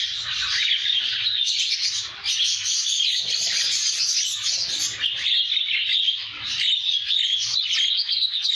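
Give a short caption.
Many budgerigars chattering and chirping together in a continuous, dense warble of high chirps and short twittering notes.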